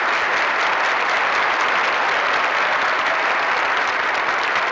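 A huge crowd applauding, a steady, dense roar of clapping.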